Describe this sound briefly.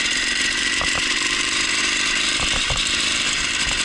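Kawasaki KX250 motocross bike's engine running and being revved, its pitch rising and falling several times, heard from a helmet-mounted camera with frequent knocks and bumps on the microphone.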